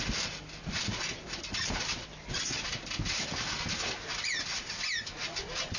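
A trampoline mat thudding about once a second under a person's jumps, with hissy rustles throughout. Near the end come two short high squeaks that fall in pitch.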